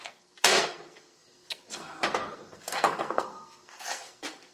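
Metal tools and parts being handled while rear-axle hardware is refitted on a motorcycle, making a series of clanks and knocks. The loudest comes about half a second in, and a couple near the middle ring briefly like metal.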